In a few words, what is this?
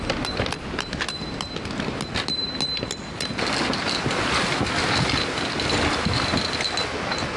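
camping gear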